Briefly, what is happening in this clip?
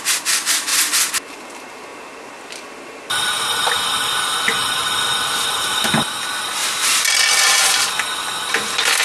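Dried baby shrimp being stir-fried in a nonstick frying pan, a light crackling sizzle with the spatula scraping and tapping against the pan, broken by two short pauses. It opens with a loud plastic-bag rustle as the frozen bag of shrimp is handled.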